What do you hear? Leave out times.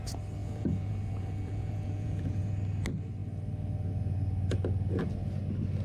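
Hand cutters snipping a refrigerator's wiring and refrigerant lines: a few sharp clicks spaced out.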